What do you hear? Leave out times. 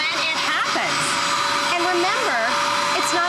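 Bissell Spot Clean Pro portable carpet cleaner's suction motor running: a steady whine with a constant rush of air as the hand tool is drawn over the carpet, extracting a spill of yogurt.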